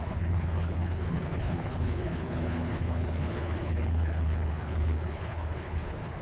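Low, steady rumble of motor traffic, with a deep hum that swells and fades slightly.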